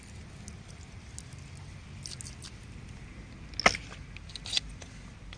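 Fingers handling wet stones in mud and grit: faint squishing and scraping, with a sharp click about three and a half seconds in and two smaller clicks after it.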